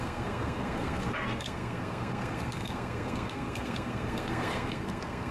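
Filleting knife scraping and clicking along the backbone of a belt fish (hairtail) on a cutting board, with a few brief scrapes among short clicks, over a steady low hum of background noise.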